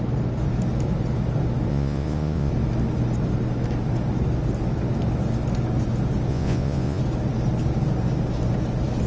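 A steady low hum, with a few faint scattered clicks from a hand Phillips screwdriver driving a screw through a metal bracket into the wooden tabletop.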